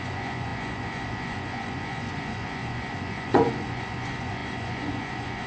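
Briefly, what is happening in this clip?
An egg frying in a nonstick pan on a gas burner: a steady low sizzle over a faint hum.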